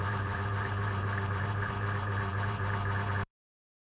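A steady low hum with a constant drone of overtones that cuts off abruptly about three and a half seconds in.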